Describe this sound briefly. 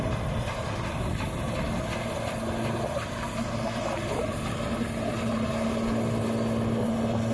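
Claas Senator 85 combine harvester running while cutting wheat, a steady diesel engine drone with a low hum that grows louder as the machine comes closer.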